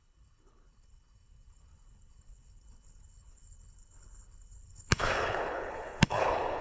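Two shotgun shots about a second apart near the end, each echoing across the open field, fired at an incoming dove. A steady high insect chorus runs underneath.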